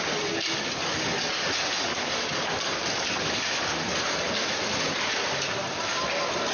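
Table football in play: a dense, steady clatter of clacks and knocks from the ball striking the figures and the rods banging.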